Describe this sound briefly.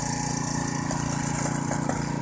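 Engine-driven hydraulic power unit of a jaws-of-life rescue cutter running steadily under load while the cutter blade closes through a tire.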